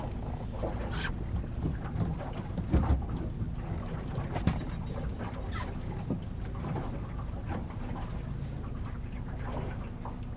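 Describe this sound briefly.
Steady low hum of a fishing boat's motor with wind buffeting the microphone, and a couple of sharp knocks on the boat.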